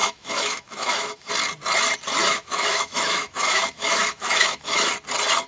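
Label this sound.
hand saw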